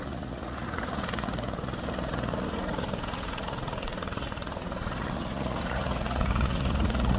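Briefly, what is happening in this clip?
A Military Police helicopter flying overhead, its rotor and engine a steady beating hum.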